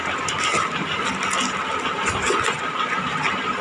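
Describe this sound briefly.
Cardboard box and plastic wrapping being handled and rustled as a parcel is opened, with a few light clicks and taps.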